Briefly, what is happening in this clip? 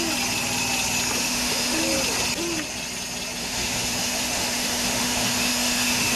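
A night bird hooting over and over in short calls.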